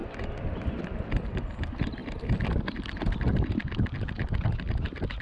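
Footsteps on a paved path, many irregular knocks, over a low rumble of wind on the microphone.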